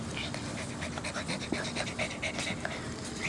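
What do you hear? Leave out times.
Puppies panting up close to the microphone.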